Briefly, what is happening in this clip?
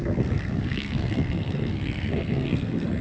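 Azul ATR 72-600 turboprop climbing out after takeoff, its twin PW127M engines and propellers droning.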